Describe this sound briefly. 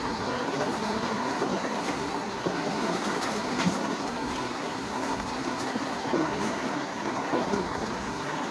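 A 1991 BMY M925A2 6x6 military truck's Cummins 6CTA8.3 turbo-diesel running as the truck drives through muddy water, with its tyres churning and splashing spray. The sound is a steady, dense rush.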